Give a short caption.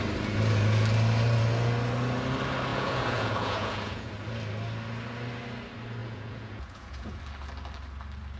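Competition car engine revving hard on a slalom run, its pitch climbing and dropping again and again as the car accelerates, brakes and changes gear between the cones, with tyre noise on the loose surface.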